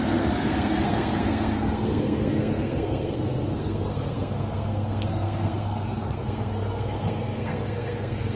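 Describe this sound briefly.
Hitachi crawler excavator's diesel engine running steadily under load.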